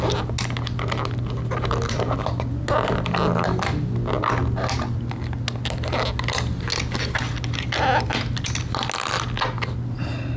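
Plastic jigsaw puzzle pieces clicking and scraping as they are slid, turned and pushed into a plastic tray, in irregular taps with a few louder clicks.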